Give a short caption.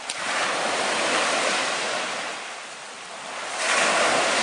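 Sea waves washing up a sandy beach.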